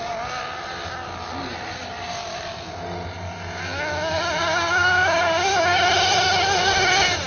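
Small nitro engine of a Team Associated MGT 8.0 RC monster truck running at high revs under way, a high, wavering whine. It grows louder from about three seconds in and drops off sharply near the end.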